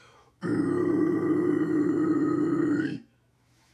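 A man's low scream: one loud, gritty guttural growl of the kind used in deathcore and metalcore vocals, held for about two and a half seconds, starting about half a second in and cutting off abruptly.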